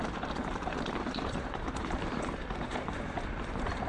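Loose stones crunching and clicking in quick, irregular succession during fast movement along a stony dirt trail, over a steady low wind rumble on the microphone.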